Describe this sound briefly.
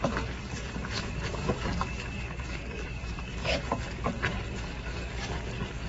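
Tomato-sauce chicken broth simmering in a stainless steel saucepan: a steady low rumble with scattered small bubbling pops, and a wooden spatula now and then stirring and tapping in the pot.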